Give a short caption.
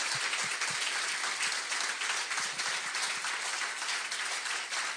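Audience applauding.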